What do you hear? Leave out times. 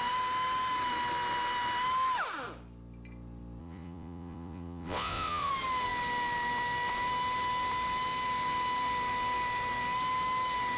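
High-speed rotary tool with a round bit grinding the LS1 oil pump housing, smoothing off sharp edges that cause oil turbulence.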